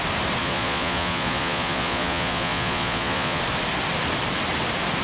FengHuang Waterfall, Fenglin Township - Waterfall
Waterfall
Zoom H2n MS+XY +Sptial Audio
Hualien County, Taiwan, 14 December 2016, 12:31